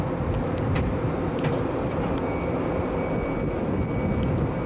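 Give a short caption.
Regional train of n-Wagen (Silberling) coaches heard from a coach window, with steady wheel and rail running noise.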